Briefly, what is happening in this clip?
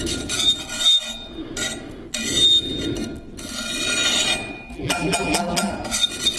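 A steel hand file scraping across a forged carbon-steel chef's knife blade clamped in a vise, oxidized from a normalizing cycle.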